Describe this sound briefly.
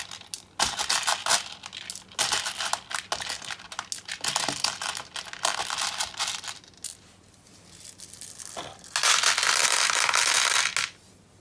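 Loose plastic beads rattling and clicking as hands stir and pick through a pile of them on a tabletop, in short irregular bursts.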